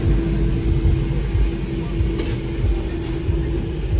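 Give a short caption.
Low, steady rumble of a car's engine and tyres at slow speed, heard from inside the cabin, with a steady hum running through it.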